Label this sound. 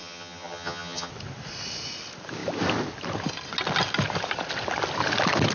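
fish splashing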